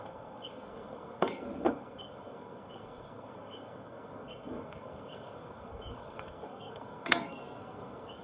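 Steel bottom swage being set down on and lifted from the anvil: sharp metallic clinks, a pair about one and a half seconds in and a louder ringing one near the end, then two lighter ones. A faint short tick repeats about twice a second throughout.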